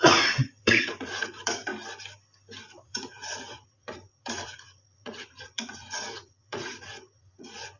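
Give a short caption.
A spoon scraping and knocking against the sides and bottom of a stainless steel pot, stirring blended chilli-and-spice paste while it heats toward a boil.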